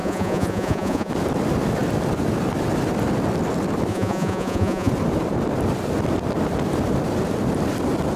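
Steady rush of road and wind noise inside a Jeep driving along a highway.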